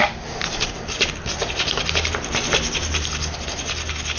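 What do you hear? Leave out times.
A toothbrush scrubbing a solvent-wet metal differential part over a rag: steady bristle scratching.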